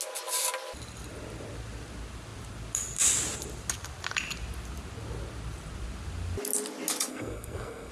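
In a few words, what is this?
plastic jar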